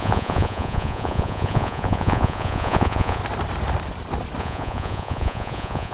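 Wind buffeting the microphone in uneven gusts over a steady rush of choppy sea water from a moving boat.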